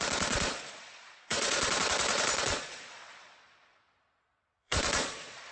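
Browning M1919D belt-fed machine gun firing short bursts at about ten rounds a second: a burst of about seven shots, a longer one of about a second, a brief one near the end and another just starting. Each burst trails off in a long echo.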